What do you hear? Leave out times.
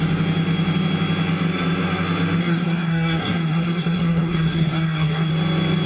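Quadcopter drone's electric motors and propellers running in flight, a steady buzz with a constant high whine on top, heard close up from the camera mounted on the drone itself.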